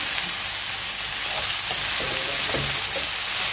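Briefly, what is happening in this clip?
Shredded potato and carrot steadily sizzling as they fry in a wok, stirred and turned with a spatula that lightly scrapes and taps against the pan now and then.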